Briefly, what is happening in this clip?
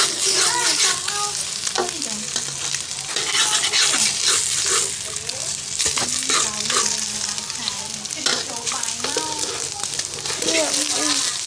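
Metal spatula scraping and clacking against a steel wok in quick repeated strokes as fried rice with diced vegetables is stir-fried, over a steady sizzle of frying.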